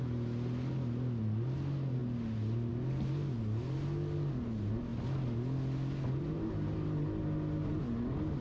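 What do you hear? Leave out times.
An 1100 cc jet ski engine running hard under way, its pitch dipping and rising again and again as the throttle is worked over choppy water, over a steady rush of water and wind noise.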